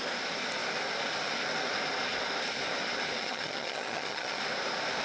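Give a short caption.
Mini blowtorch flame hissing steadily on a pile of small electrolytic capacitors.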